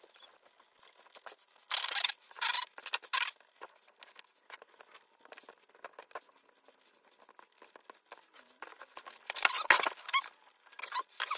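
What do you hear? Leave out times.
Hands handling and working on a plastic RC car chassis and its small parts: irregular clicks, taps and scratching in short clusters with brief pauses between them.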